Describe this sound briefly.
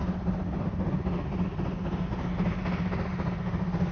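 Narrow-gauge steam locomotive 099 749-4 running under steam, with steady exhaust and running noise.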